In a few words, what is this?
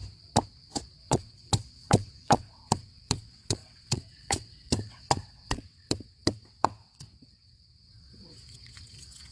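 mortar and pestle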